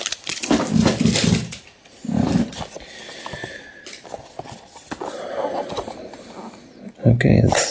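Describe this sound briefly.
Clear plastic shrink wrap being torn and peeled off a cardboard box, crinkling loudly in two long stretches.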